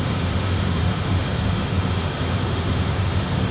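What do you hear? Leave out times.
Steady Airbus A320 flight-deck noise in flight: a constant low rumble and rush of air and engines, unchanging throughout.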